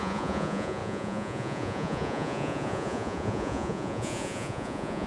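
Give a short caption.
2018 Aston Martin Vantage's twin-turbo V8 with sport exhaust, loud as the car pulls away under throttle, its exhaust note shifting in pitch a few times.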